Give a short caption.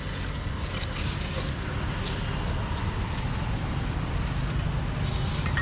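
Steady roadside traffic noise with motor vehicle engines running.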